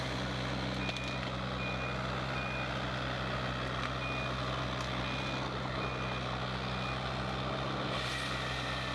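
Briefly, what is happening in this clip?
Mini hydraulic excavator fitted with a tracksaw thinning head: the engine runs at a steady hum for most of the time. After a brief dropout.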